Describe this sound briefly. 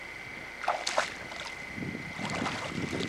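Shallow water sloshing and splashing, with rustling and a few sharp bumps over a faint steady high tone.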